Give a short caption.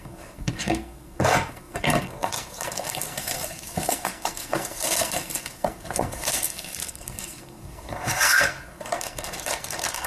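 A cardboard box of Panini Revolution basketball cards being torn open and its foil-wrapped packs crinkling and rustling as they are pulled out and stacked, in irregular crackles with a few louder bursts.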